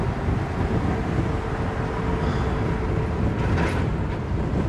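Ford Crown Victoria driving, a steady low rumble of engine and road noise.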